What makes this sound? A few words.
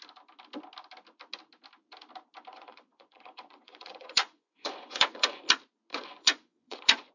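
magnetic balls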